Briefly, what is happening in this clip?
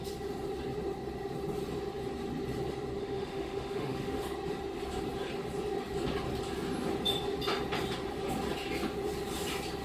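KiHa 40 series diesel railcar standing at a station stop, heard from inside the car: a steady idling drone with a couple of faint knocks.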